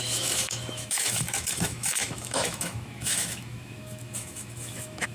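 Paper rustling and crinkling in several short bursts as paper cutouts are handled, over a faint steady low hum.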